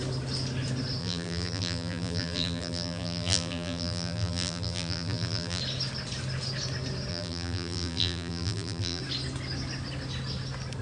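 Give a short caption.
Woodland ambience at dusk: a steady high-pitched insect trill.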